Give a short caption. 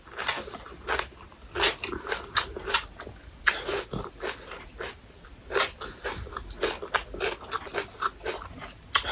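Close-up crunching and chewing of crisp fried fish.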